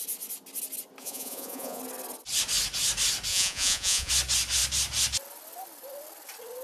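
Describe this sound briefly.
180-grit sandpaper on a small hand block rasping back and forth over cured polyester glazing putty on a car body panel, in quick short strokes.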